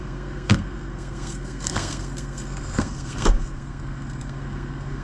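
Several sharp metal clinks and knocks as a steel part is worked off the end of a Detroit Diesel 53 series camshaft and handled, the loudest about a second in and about three and a half seconds in, over a steady low hum.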